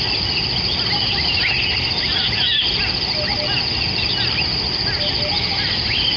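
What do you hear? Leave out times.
Wild birds calling, many short chirps and whistles from several birds over a steady high insect drone.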